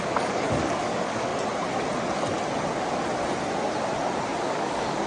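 Steady rush of a mountain stream flowing over rocks.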